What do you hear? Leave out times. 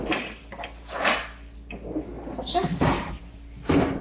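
Kitchen work at the counter.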